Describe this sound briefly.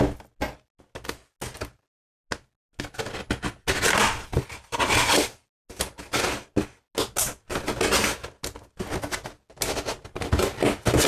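Cardboard toy packaging being handled and opened: a run of taps, knocks and thumps of cardboard against a wooden table.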